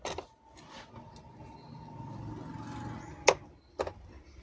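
Sharp clicks and knocks of a screwdriver working the screws into a blender's plastic base, three of them, the loudest about three and a half seconds in. Under them a low hum swells and fades in the middle.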